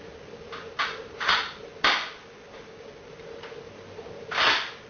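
VHS-D1S carbine being handled between blank shots: a few clicks and clacks from the gun, the sharpest about two seconds in, with softer swelling sounds about one and a half seconds in and near the end.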